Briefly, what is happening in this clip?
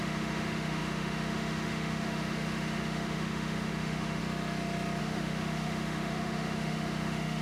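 Boat engine and hydraulic line hauler running steadily while a halibut longline is hauled aboard.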